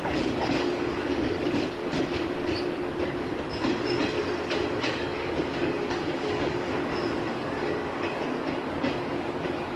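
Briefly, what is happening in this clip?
JR West 115-series electric train moving away along the track.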